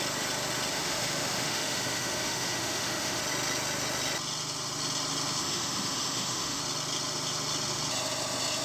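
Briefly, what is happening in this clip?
Mahoe sawmill's engine running steadily under load while its slabbing attachment cuts a slab lengthwise through a log, a bright cutting hiss laid over the engine's steady note.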